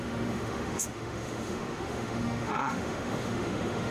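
Steady low hum of a cold room's refrigeration machinery. A single sharp click comes about a second in, and a short spoken "ah" near the end.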